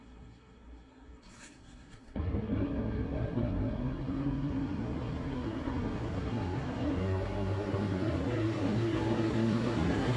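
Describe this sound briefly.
Freight train hauled by a locomotive passing close by: a loud, steady rumble of wheels on rail with rattling and clacking from the wagons.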